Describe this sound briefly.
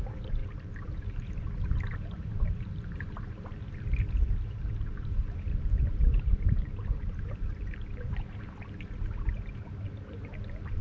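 Water lapping and gurgling against a small boat's hull.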